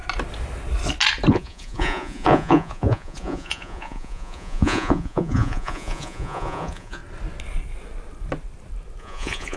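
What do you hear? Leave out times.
Close-up gulping of iced carbonated soda from a glass.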